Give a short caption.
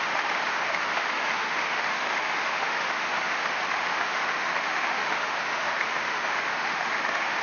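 Large audience applauding.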